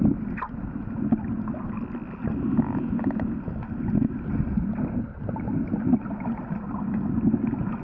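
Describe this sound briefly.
Underwater water noise picked up by a moving camera.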